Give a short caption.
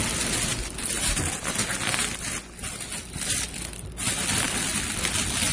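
Plastic packaging crinkling and tearing as it is opened by hand, a dense crackle that goes on for most of the time with a couple of brief pauses.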